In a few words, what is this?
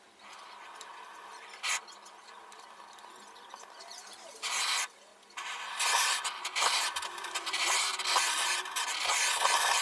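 sand scraping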